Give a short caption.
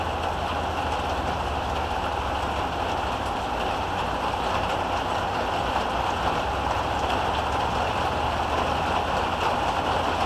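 Heavy rain pouring down in a steady hiss that slowly grows louder.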